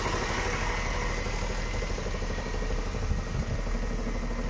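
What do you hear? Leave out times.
Renault D 240 truck's diesel engine idling steadily.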